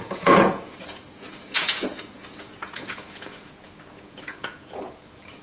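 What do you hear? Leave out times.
Metal knife and fork clinking and scraping on a wooden cutting board, with a few sharp clinks spread through, between quieter eating sounds.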